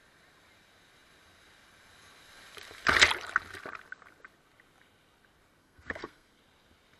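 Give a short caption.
Sea water sloshing and splashing in the surf.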